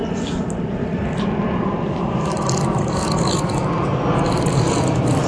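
Spinning fishing reel being cranked, its mechanism giving off rapid faint scratchy clicking from about two seconds in, over a steady outdoor rush of wind and water.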